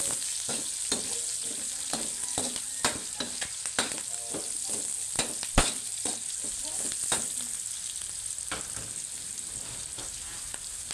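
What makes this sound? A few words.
frying food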